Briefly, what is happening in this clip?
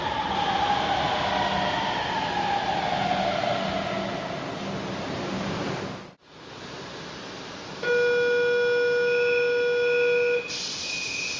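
Line 5 Frota F metro train running into the station, its motor whine falling steadily in pitch as it brakes.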